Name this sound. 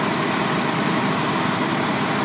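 fire truck engine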